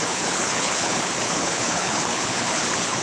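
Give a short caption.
Steady rushing water, an even, unbroken hiss with no distinct splashes.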